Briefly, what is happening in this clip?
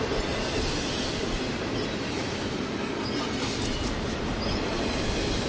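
Double-stack intermodal freight train's well cars rolling past close by, the wheels rumbling and clattering over the rail.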